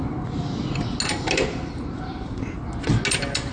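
A few light metal clicks and clinks from a wrench on the crankshaft sprocket bolt as the engine is turned by hand to its timing mark. There are three clicks around the middle and a quick cluster near the end.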